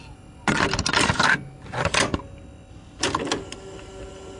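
Three short clusters of clattering clicks and rustles, about a second apart, then a faint steady hum.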